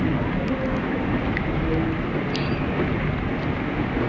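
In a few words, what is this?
rain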